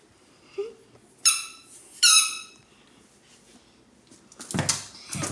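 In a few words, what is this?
squeaky toy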